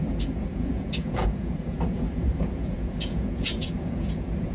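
A handful of faint, light clicks and taps from a nut being spun off its bolt by hand on a minibike engine, over a low steady hum. The sharpest click comes about three-quarters of the way through.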